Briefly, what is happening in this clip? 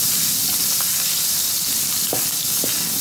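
Pieces of salted mackerel sizzling in hot oil in a wok, stirred with a wooden spatula.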